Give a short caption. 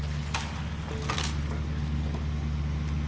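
Excavator's diesel engine running steadily under work, with a few sharp cracks and snaps of wood scattered through as tree tops are grabbed and stacked.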